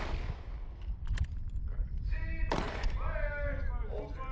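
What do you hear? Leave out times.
M18 service pistols (9mm) firing on a range.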